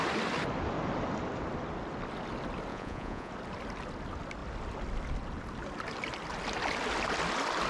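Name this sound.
waves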